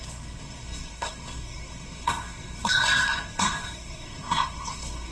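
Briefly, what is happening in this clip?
Ice cubes dropped into a glass mug, clinking against the glass a handful of times with a brief ringing.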